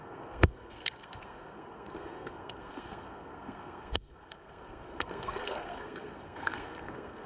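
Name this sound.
river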